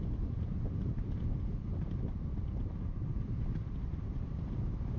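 Wind buffeting the microphone of a bicycle rider in motion: a steady, loud low rumble with no clear pitch.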